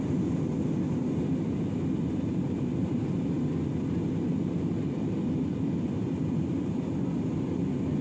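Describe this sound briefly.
Steady cabin noise of an Airbus A320-family airliner in flight, heard from inside the cabin at a window seat: a constant low rumble of the engines and airflow with a fainter hiss above it.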